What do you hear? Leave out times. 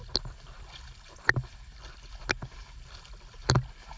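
Water splashing and sloshing as something is stroked through it.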